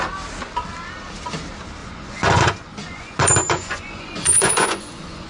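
Metal hand tools (wrenches and a ratchet) clanking as they are picked up and set down on a concrete floor: four sharp clanks about a second apart, some with a brief metallic ring.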